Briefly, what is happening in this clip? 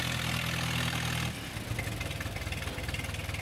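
1927 Ford Model T truck's four-cylinder engine running steadily as the truck drives.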